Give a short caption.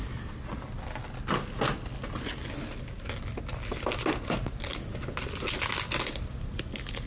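Crinkling and rustling of cookie packaging as a paper box is opened and the individually plastic-wrapped cookies inside are handled.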